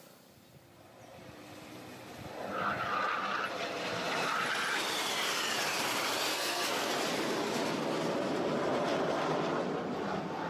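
Jet engines of Sukhoi fighter jets flying past, a roar that builds out of faint background noise about a second in and stays loud, with whines gliding in pitch as they pass.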